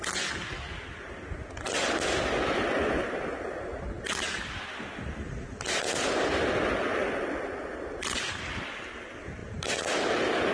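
A 500-gram consumer firework cake firing its last shots: about seven sharp bangs of aerial shells bursting, one every one to two seconds, each trailing off into a fading rumble over a second or so.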